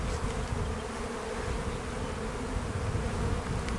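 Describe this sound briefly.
Honeybees humming steadily around an open hive, a calm colony showing no defensive agitation.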